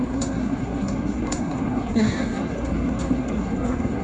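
Steady room noise, a low hum and hiss, with a few faint clicks and one brief louder click about two seconds in.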